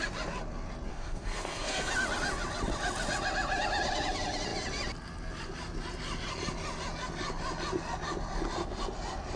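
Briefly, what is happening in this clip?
A small electric RC crawler's 260 brushed motor and gearbox whining as it drives over rock and dirt.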